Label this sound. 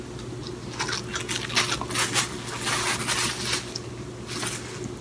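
dog chewing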